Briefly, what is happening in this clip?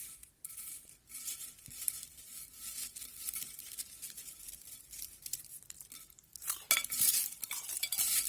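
Potato crisps being crunched and their packet crackling close to the microphone.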